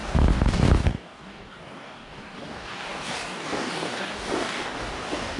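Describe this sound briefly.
Shallow muddy water splashing and sloshing as many people wade through it with bamboo polo fish traps.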